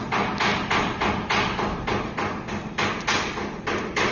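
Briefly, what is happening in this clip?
Hammer blows on sheet metal in a truck-body workshop: a few scattered knocks.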